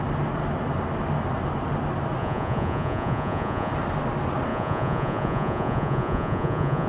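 Steady road and engine noise of a car driving in city traffic, heard from inside the cabin through a dashcam microphone: an even rumble with a low hum.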